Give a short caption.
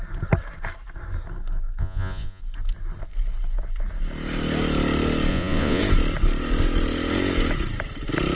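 Suzuki RM-Z250 single-cylinder four-stroke dirt bike engine heard from on the bike.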